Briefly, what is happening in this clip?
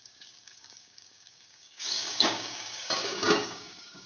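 Cooked toor dal hitting a hot garlic tempering (tadka) in an aluminium pot: a faint hiss.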